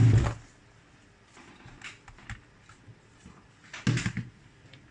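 Plastic-cased portable hard drive knocked onto a wooden desk as it is handled: a heavy thud with a short rattle, a few light plastic clicks, then a second, smaller thud about four seconds in.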